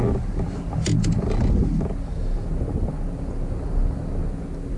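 Wind rumbling on the microphone, with a few brief knocks and taps about one to two seconds in.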